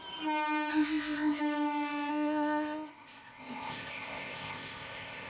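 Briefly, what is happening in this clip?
MEMU passenger train sounding long horn blasts as it comes up and passes close by.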